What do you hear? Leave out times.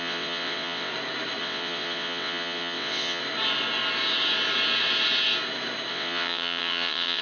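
Sound-equipped N-scale VIA Rail F40PH-2D model locomotive standing still, its tiny onboard speaker playing a steady diesel idle.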